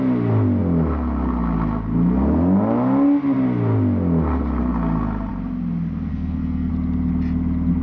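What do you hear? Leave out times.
2010 Mazda 3 GT's 2.5-litre four-cylinder engine, through a Corksport aftermarket exhaust and intake, being revved with the car standing still.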